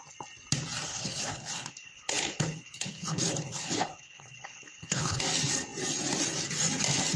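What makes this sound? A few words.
spoon stirring pot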